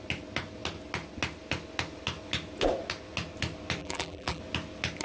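Bare hands patting and pressing a ball of makki (cornmeal) dough flat on a rolling board, a steady rhythm of about three to four pats a second, with one heavier knock about three seconds in.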